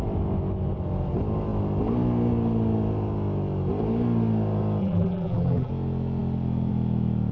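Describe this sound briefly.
KTM 1290 Super Duke R's 1301 cc V-twin pulling hard through the gears, its pitch climbing in steps with a short break at each upshift.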